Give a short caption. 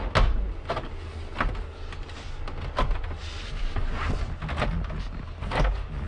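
Plastic dash trim and a double-DIN radio being fitted into a truck dash: a run of sharp clicks and knocks as the pieces are pushed and snapped into place.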